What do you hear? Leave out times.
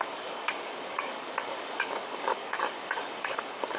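A knife chopping food on a board.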